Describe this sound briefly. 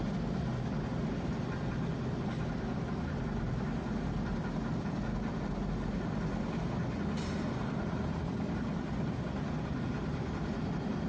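Pineapple cone winders (precision traverse yarn winding machines) running, a steady mechanical hum from their motors and winding heads. One sharp click late on.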